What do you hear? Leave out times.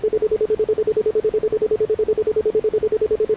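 A 432 Hz isochronic tone: a single pure tone pulsed on and off in a rapid, even rhythm.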